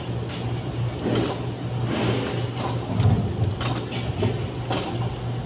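Scattered clicks and light scraping of hand tools and parts being handled in a car's engine bay during spark plug work, over a steady low hum.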